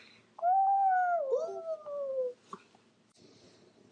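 A drawn-out whining cry of about two seconds, sliding slowly down in pitch, with a second, wavering line joining it partway through.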